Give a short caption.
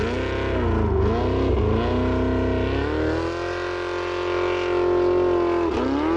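Formula offroad buggy's engine revving hard under load as it climbs a steep dirt slope, its pitch swinging up and down again and again.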